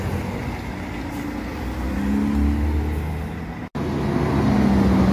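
Diesel engines of intercity coaches running as they move slowly past: first one coach pulling away with its engine note rising, then, after an abrupt break about three and a half seconds in, another coach's engine at a steady note.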